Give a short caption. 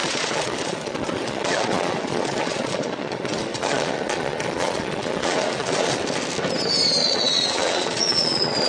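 Consumer fireworks going off all around: a continuous din of firecracker crackle and rocket bangs.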